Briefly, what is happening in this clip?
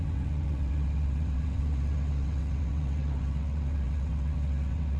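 Diesel engine of a JCB JS190LC tracked excavator running steadily while the boom and bucket are worked hydraulically.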